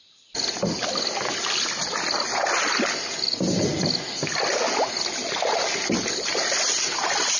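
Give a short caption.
Kayak paddle strokes dipping and splashing in calm river water, with knocks of the paddle, over a steady high insect buzz.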